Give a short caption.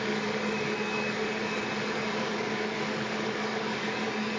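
Hamilton Beach centrifugal juicer's motor switching on abruptly.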